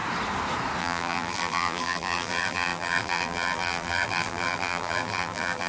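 Irish wolfhound puppy panting in quick rhythmic breaths, about four or five a second, starting about two seconds in.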